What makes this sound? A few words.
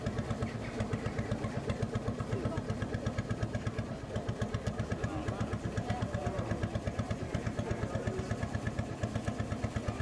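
boat engine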